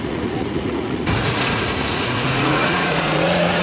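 Snowmobile engines running near the camera. The sound jumps louder a little over a second in, then one engine revs up and holds a steady note.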